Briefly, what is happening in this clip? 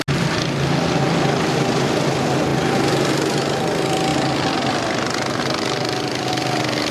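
Several go-karts' small gasoline engines running together, a steady engine drone that rises and falls a little as the karts lap the track.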